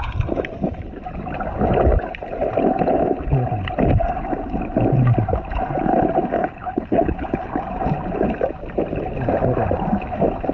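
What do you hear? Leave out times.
Muffled underwater water noise picked up by a camera held below the surface while snorkeling: water sloshing and bubbling, with irregular clicks and gurgles.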